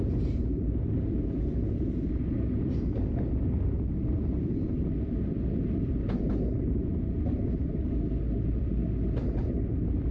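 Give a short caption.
Sagano Romantic Train's SK200 coach running on the line, heard from the leading coach: steady wheel-on-rail noise with scattered clacks.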